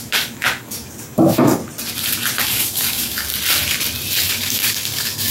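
Scissors cutting into mail packaging, heard faintly: a few small clicks, a louder rustle about one and a half seconds in, then soft crinkling and tearing as the packaging is opened.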